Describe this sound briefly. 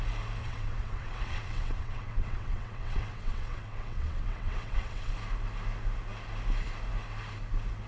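Motorboat engine droning steadily under the rush and splash of water against the hull, with wind buffeting the microphone in repeated gusts.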